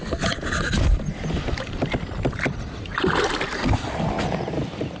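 A bass released over the side of a plastic fishing kayak: knocks and bumps on the kayak hull, then a short splash about three seconds in as the fish kicks away.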